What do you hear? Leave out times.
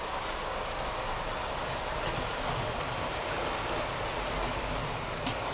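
OO gauge model train running on the layout: a steady mechanical running noise that swells a little as the diesel locomotive and its wagons come closer.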